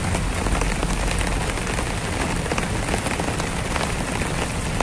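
Steady rain falling on leafy foliage, an even hiss with many small drop ticks.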